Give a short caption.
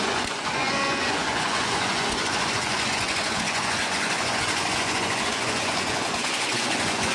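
Continuous din of firecrackers and fireworks across a city, a dense rapid crackle of pops and bangs.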